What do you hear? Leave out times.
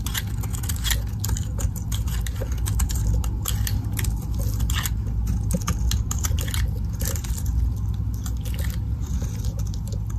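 A blade shaving thin slices off a hard bar of green neem soap, with dense, irregular crisp scraping and crackling as the dry flakes break away.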